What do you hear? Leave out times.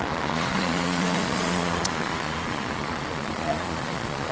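Steady outdoor city background noise, a constant rumble like road traffic, with faint voices of people in the background.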